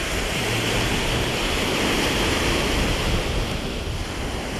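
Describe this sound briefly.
Ocean surf breaking and washing up a sandy beach, the rush of water swelling and easing, with wind buffeting the microphone as a low rumble.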